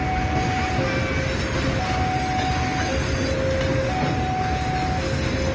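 Railway tank wagons rolling past at close range. Over the steady rumble a level-crossing warning alarm sounds, alternating between a higher and a lower tone, switching about once a second.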